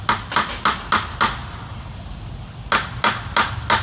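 Hammer blows driving nails into a wooden gate frame: a run of about six sharp strikes at roughly three a second, a pause, then four more at the same pace.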